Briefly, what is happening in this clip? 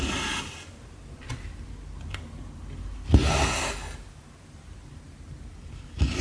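Cotton embroidery thread pulled through 14-count cross-stitch fabric.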